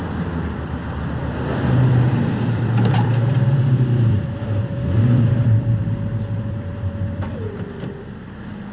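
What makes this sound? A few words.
traffic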